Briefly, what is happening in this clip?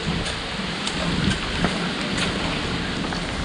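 Steady rain falling, with low rumbles from handling of the camera's microphone.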